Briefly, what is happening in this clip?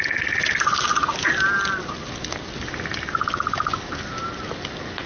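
Frogs calling: a few short, rapid pulsed trills, the first starting higher and stepping lower, with a couple of brief single notes between them.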